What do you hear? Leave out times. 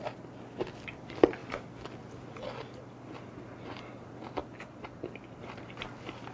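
A man eating, with many small wet crunching and chewing clicks as he chews pieces of fermented skate dipped in hot jjamppong broth.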